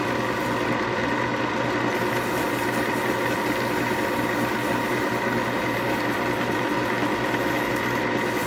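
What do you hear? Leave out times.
Wood lathe running at a steady speed, a continuous hum with a whine on top, while sandpaper is held against the spinning snakewood pen barrel.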